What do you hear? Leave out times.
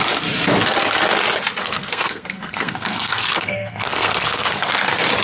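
Rustling and clattering of small items being handled.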